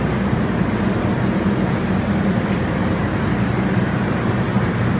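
Steady low mechanical hum and rumble with an even hiss over it, unchanging throughout: workshop background noise.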